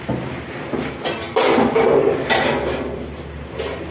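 A few sharp knocks and clatters echoing in a small tiled room. The loudest comes about one and a half seconds in, with two lighter ones after it.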